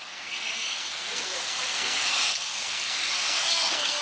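Radio-controlled cars driving over wet concrete: a steady hiss of tyres through water that grows slowly louder, with short rising whines from the electric motors.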